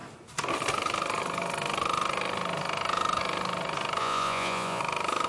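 Electric food processor switched on about half a second in, its motor running steadily with the blade spinning through a small amount of garlic paste seasoned with mustard, salt and pepper.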